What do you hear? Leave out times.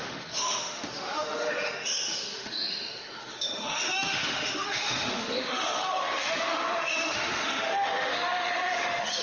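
Volleyball being played in a gymnasium: the ball smacks off hands and the hardwood floor again and again, with players and spectators shouting, all echoing in the large hall.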